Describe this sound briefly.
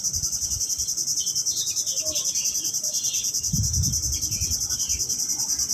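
Steady, high-pitched chorus of insects.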